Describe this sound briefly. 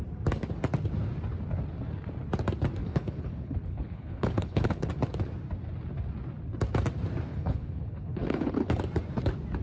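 Aerial fireworks display: many shells bursting in quick succession, sharp bangs and crackle over a continuous low rumble.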